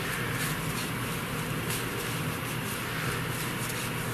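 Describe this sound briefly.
Knitting needles and yarn as a row of knit stitches is worked: faint, soft clicking and rustling at an even pace.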